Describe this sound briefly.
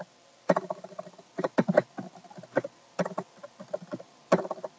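Computer keyboard typing.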